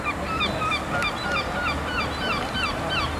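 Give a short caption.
Austin A40 Farina's engine running low as the car rolls slowly closer.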